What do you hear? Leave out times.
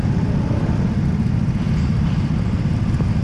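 Go-kart engine idling: a loud, steady low rumble with a fast even pulse.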